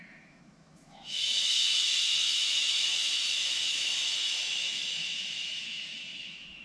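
A woman's long, slow exhale: a steady breathy hiss that starts about a second in, lasts about six seconds and fades away gradually. It is a paced yogic breath, the exhale drawn out to twice the length of the inhale.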